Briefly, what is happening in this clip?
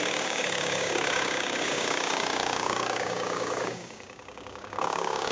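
Wood chipper running and chipping a Prosopis juliflora branch.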